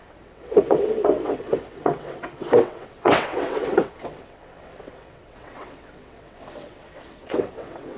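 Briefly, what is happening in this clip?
Long 2x6 spruce tongue-and-groove boards being slid and set down on a stack of lumber: a few sharp wooden knocks.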